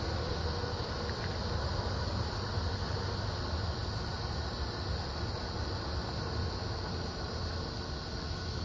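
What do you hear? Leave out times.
Steady outdoor background: a low rumble with an even, high insect drone over it.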